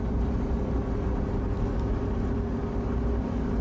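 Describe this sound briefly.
Opel Blazer cruising at about 100–117 km/h, heard from inside the cabin: a loud, steady drone of engine, tyres and wind with an unchanging low hum.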